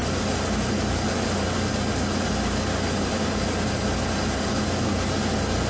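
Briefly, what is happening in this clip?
Chevrolet Silverado V8 engine idling steadily with a low hum. It is running with a dead miss on cylinder 5, whose spark plug wire is off.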